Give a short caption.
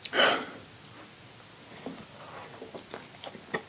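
Close-miked chewing and biting of a person eating.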